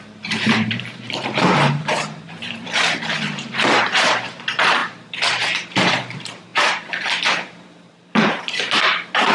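Plates, pans and utensils clattering as they are packed into a plastic storage bin: irregular knocks and rattles, the loudest about two and four seconds in.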